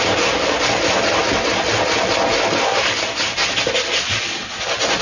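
Declaration Grooming B10 shaving brush working lather on a stubbled face: faint, rapid bristly rubbing strokes, easing briefly near the end.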